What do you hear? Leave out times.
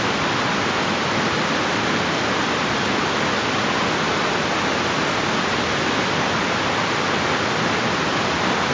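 A steady, even rushing hiss that holds unchanged throughout, with no engine, whistle or other distinct sound standing out.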